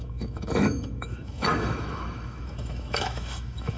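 Metal parts clinking and knocking as a Jeep CJ7's front axle shaft and hub are worked into the steering knuckle. One sharp, ringing clink comes about one and a half seconds in, with softer knocks before and after it.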